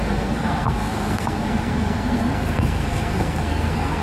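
Bus station ambience: a steady low hum of idling buses, with a few short clicks and knocks, the sharpest about a second in, and faint background voices.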